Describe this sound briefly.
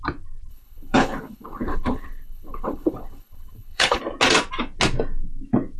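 A black metal trading-card tin and small cardboard card boxes being handled.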